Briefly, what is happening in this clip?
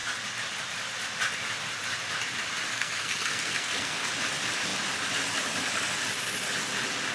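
Plarail Advance toy trains and N gauge model trains running: a steady whirring and rattling of small motors and wheels on plastic and metal track.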